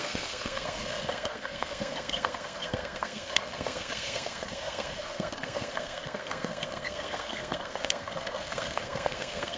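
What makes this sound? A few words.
noise texture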